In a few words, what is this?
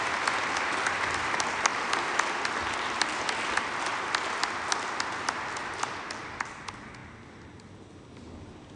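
audience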